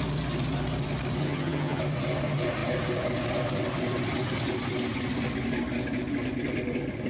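A red 1955 Chevrolet's engine runs with a deep, steady exhaust note as the car rolls away. The low note drops off about three seconds in, leaving quieter engine sound.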